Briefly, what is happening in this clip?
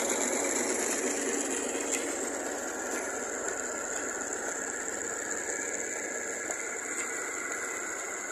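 Massey Ferguson tractor's diesel engine running steadily, driving an old centrifugal tubewell pump through a long flat belt. It makes a continuous mechanical din with a light rattle from the belt and pulleys.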